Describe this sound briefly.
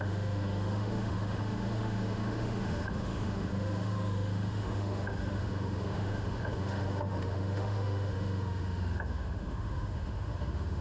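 Kawasaki KRX side-by-side's engine running steadily under way on a trail.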